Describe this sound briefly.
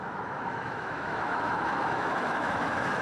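Road traffic: cars passing on an adjacent road.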